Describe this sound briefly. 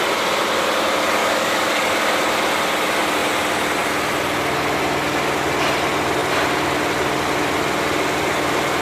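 Richpeace 20-head flat embroidery machine stitching at 1200 RPM: a loud, steady, continuous mechanical running sound.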